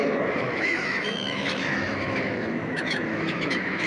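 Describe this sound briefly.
A flock of gulls in flight calling without pause, many calls overlapping.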